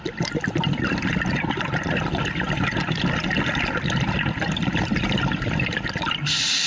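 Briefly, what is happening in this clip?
Scuba diver breathing on a regulator underwater.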